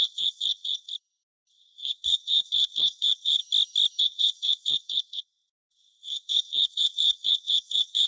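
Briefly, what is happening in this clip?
Grasshopper stridulating.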